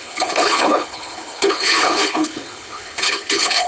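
Metal spoon stirring and scraping a frying tomato-onion masala in a metal pot, with scraping strokes about once a second over a steady sizzle.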